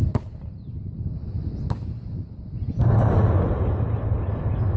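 Basketball hitting hard surfaces: two sharp single bangs about a second and a half apart. About three seconds in, a steady low rumble with a hiss sets in and runs on.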